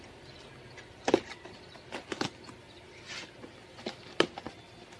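A box cutter's blade slitting the packing tape on a cardboard box: a few sharp scrapes and clicks at irregular intervals, with the cardboard flaps being handled.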